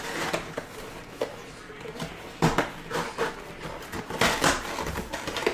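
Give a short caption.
Clear plastic wrapping crinkling as a boxed autographed baseball is unwrapped and its cardboard box opened by hand.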